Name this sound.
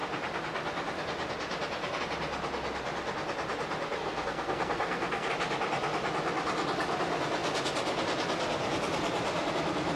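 steam locomotive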